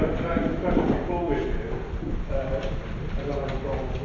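Indistinct voices of people talking, not addressing the room, with a few low knocks and thuds among them.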